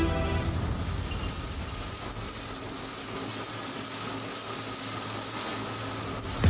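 Steady drone of a ship's engine-room machinery running, with a constant low hum. A few short knocks come near the end.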